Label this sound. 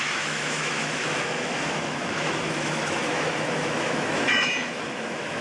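drum dryer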